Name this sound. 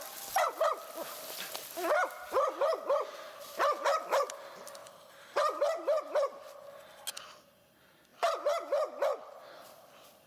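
dog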